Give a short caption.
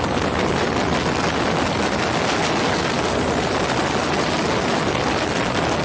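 Hirth F33 single-cylinder two-stroke engine and propeller of a MiniMax ultralight running steadily in level flight, heard through loud, steady wind noise on the microphone in the open cockpit.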